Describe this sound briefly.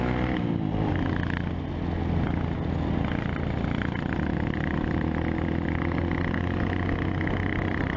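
Motorcycle engine running under the rider while riding, its note rising and falling with the throttle.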